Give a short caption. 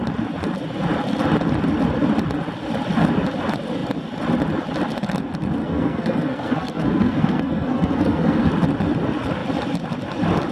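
Wind rushing over a bike-mounted camera's microphone, mixed with road-bike tyres rolling on asphalt at about 21 mph: a steady, uneven rumbling noise with occasional sharp clicks.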